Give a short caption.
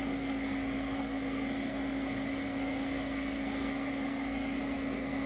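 Caterpillar crawler excavator's diesel engine and hydraulics running steadily under load while digging and lifting soil, a loud steady drone whose pitch rises and dips slightly as the arm works. A single sharp knock comes late on.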